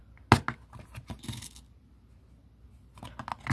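A sharp click about three quarters of half a second in, then rustling and light clicks as small metal jump rings are taken out of a plastic packet and set out on the cloth-covered work surface. A few more light clicks come near the end.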